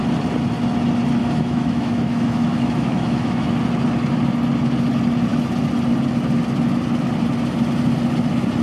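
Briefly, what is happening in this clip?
John Deere 975 combine harvester running steadily while cutting and threshing spring barley: a continuous even engine and machinery hum with a steady low tone.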